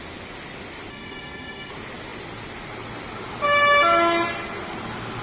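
A lorry's horn sounds once for about a second, near the end, its pitch stepping down partway through, over a steady rush of running water.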